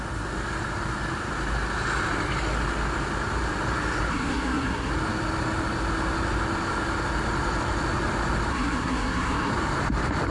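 Single-cylinder Bajaj Pulsar motorcycle riding along a wet road: steady wind and road noise, with the engine's faint note slowly rising as it speeds up. Near the end come several loud knocks and a high tone that starts and slowly climbs.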